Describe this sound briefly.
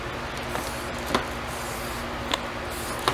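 Foam brush wiping stain onto a walnut rifle stock.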